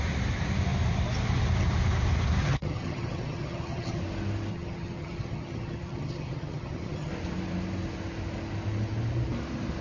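Ford Mustang Bullitt's V8 running loud and deep, cut off abruptly about two and a half seconds in. After the cut comes quieter city-street traffic noise with a steady hum.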